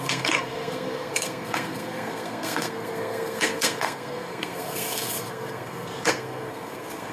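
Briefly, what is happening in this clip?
Handling noise from a fabric-braided 3.5 mm AUX cable being uncoiled and shaken out: about ten short, sharp clicks and taps at irregular intervals as the cable and its metal plugs knock about.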